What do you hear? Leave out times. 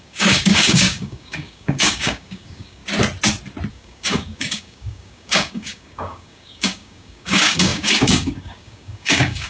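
Small dogs and a pug puppy barking at their own reflections in a mirror: short, sharp barks again and again.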